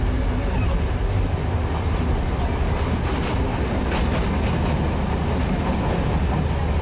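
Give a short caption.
Passenger train running at speed, heard from inside the carriage: a steady rumble of wheels on the rails with a few faint clacks.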